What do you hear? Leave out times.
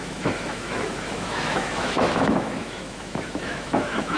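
Single voices shouting in a large hall.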